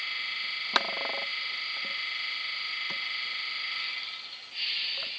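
Sampled locomotive air-compressor sound from a Jouef CC 70002 model's sound decoder, played through its small loudspeaker: a steady buzzing run with a single click about half a second in. It fades out about four seconds in and ends with a short hiss.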